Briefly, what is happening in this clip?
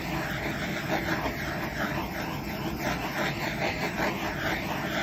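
Handheld butane torch burning with a steady hiss as it is played over wet acrylic paint.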